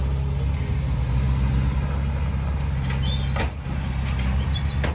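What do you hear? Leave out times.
Diesel engine of a Komatsu D20P small crawler dozer running steadily as it pushes soil and brush.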